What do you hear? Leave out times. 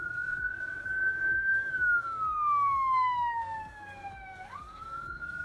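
Police siren wailing: the pitch jumps up, holds briefly.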